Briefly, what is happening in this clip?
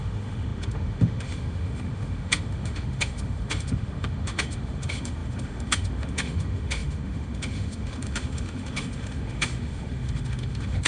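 Metal spatula clicking and scraping on a flat steel burger griddle over a steady low rumble.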